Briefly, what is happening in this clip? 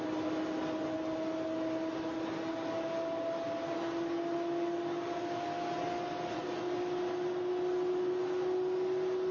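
Boeing 737-400's CFM56-3 turbofan spooling up during engine start.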